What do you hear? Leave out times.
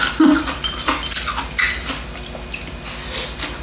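A person eating noodles: quiet chewing and mouth sounds, with scattered light clicks of wooden chopsticks against a small ceramic bowl.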